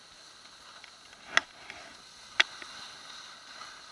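Skis sliding on packed snow, a steady faint hiss, with two sharp clicks about a second apart.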